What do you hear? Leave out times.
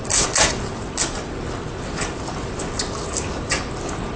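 Close-miked eating sounds: wet mouth smacks and chewing clicks.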